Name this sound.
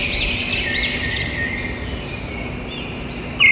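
bird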